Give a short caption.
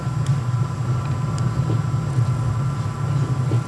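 Steady low rumble of a moving train heard from inside the passenger car, with a faint steady high hum over it and a few light clicks.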